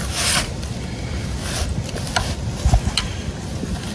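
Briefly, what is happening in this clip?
A screwdriver tip scraping and picking packed mud out of a skid steer's oil drain plug recess.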